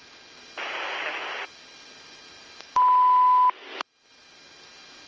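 Steady radio channel hiss, broken by a short burst of radio static about half a second in and then a loud, steady high-pitched beep lasting under a second about two and a half seconds in. The audio cuts out briefly right after the beep before the hiss returns.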